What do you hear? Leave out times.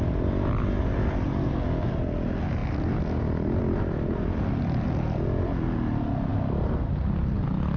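Motocross dirt bike engine revving up and down again and again as it is ridden around the track, over a steady low rumble.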